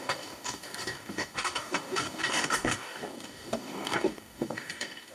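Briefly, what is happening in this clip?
Irregular metal clicks and clinks of the log sleigh's hardware being handled, in clusters with short pauses.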